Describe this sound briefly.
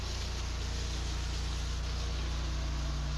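A high-pressure drain jetter's engine running steadily, with the hiss of water spraying from a hose onto a concrete floor, the spray louder at times.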